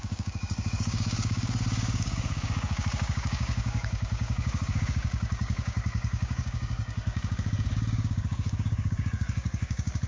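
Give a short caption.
Royal Enfield Himalayan's single-cylinder engine running hard as the bike is ridden off-road.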